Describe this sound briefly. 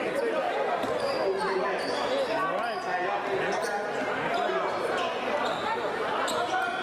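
Basketball being dribbled on a hardwood gym court, with players' and spectators' voices echoing in the hall throughout.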